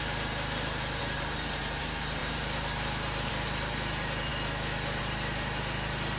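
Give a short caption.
Portable band sawmill running steadily, its engine at an even speed while the band blade cuts through a log as the head is pushed along it.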